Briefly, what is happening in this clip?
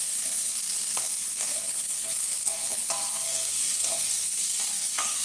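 Chopped onion sizzling in hot oil in a metal kadai.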